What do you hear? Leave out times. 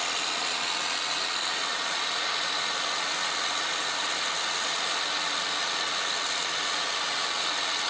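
Case IH 2166 combine running close by: a loud, steady mechanical noise that does not change.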